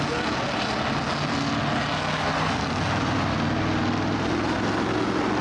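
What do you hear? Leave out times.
Several Ford Crown Victoria stock cars racing on a dirt oval, their V8 engines revving together. The engine pitches rise and fall as the cars power down the straights, lift for the turns and pass by.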